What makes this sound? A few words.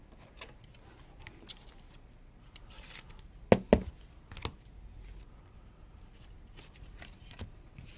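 pack wrapper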